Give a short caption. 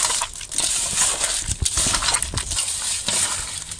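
Hands scrubbing shelled snail meat with rock salt in a stainless steel bowl to clean it: a continuous wet, gritty rubbing with many small clicks against the metal.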